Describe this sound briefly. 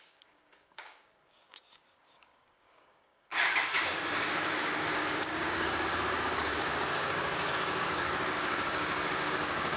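A few faint clicks.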